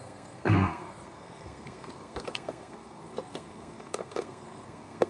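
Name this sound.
button clicks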